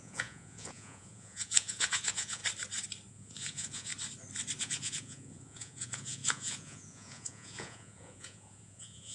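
A cloth rubbing and scrubbing against the hard plastic of a toy car remote's battery compartment as it is wiped clean, with a quick run of scratchy strokes about two seconds in.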